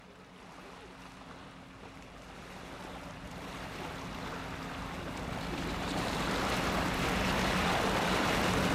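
Water washing gently on a pebble shore, a soft rush that grows steadily louder through most of the stretch and falls away near the end, over a faint steady low hum.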